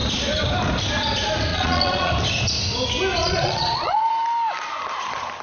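Sounds of a youth basketball game in a gym: people's voices mixed with a basketball bouncing on the court. A brief, steady high-pitched tone lasts about half a second, about four seconds in.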